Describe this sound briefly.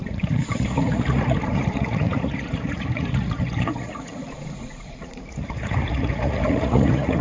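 Underwater sound of a scuba diver's exhaled bubbles from the regulator.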